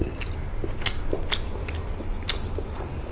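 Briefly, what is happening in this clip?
A person chewing food, with a scatter of short, sharp mouth clicks.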